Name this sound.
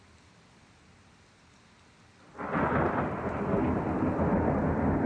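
thunder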